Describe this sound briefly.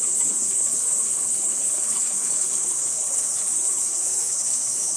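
Steady high-pitched drone of insects, with a few short wavering high calls and clusters of chirps now and then.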